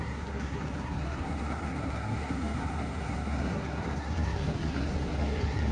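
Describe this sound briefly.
Preet 987 combine harvester running while harvesting soybeans: a steady engine and machinery drone that grows gradually louder as the machine comes closer.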